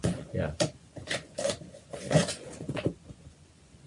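Cardboard shipping box being handled and opened: a string of short, irregular rustles and scrapes of cardboard, thinning out near the end.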